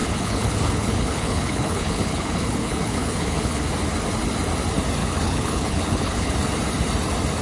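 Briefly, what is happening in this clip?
Water pouring over a low weir into a churning pool, a steady low rushing roar.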